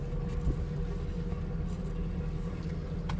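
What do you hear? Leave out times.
Cast net being thrown from a boat and hauled back in, with short splashes and water running off the net, over a steady low rumble and hum.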